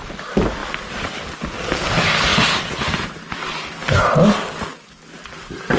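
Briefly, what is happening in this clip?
Scuffs, scrapes and knocks of boots, hands and clothing on rock as a person climbs and crawls through a narrow cave passage.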